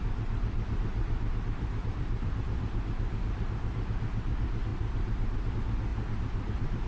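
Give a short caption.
Steady white noise for sleep, heaviest in the low end, with isochronic tones: a low tone pulsing on and off rapidly and evenly beneath the rushing noise.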